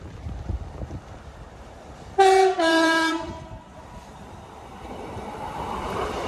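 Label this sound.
train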